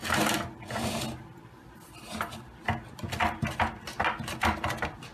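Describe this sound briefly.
Rusty 1970s Tonka pressed-steel forklift toy being handled on a countertop.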